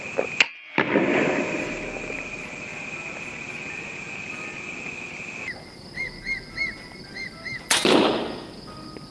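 Two air rifle shots firing .177 slugs at rats: a sharp crack just under half a second in, and a louder one about seven and a half seconds in with a brief ring-off.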